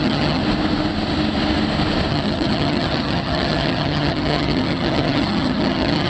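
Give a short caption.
Griffon 12000TD hovercraft's engines and twin ducted propellers running steadily while it hovers on its cushion on the pad, a loud, even drone with a steady hum under it.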